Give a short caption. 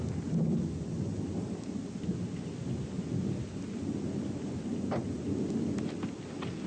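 Low thunder rumbling over steady rain.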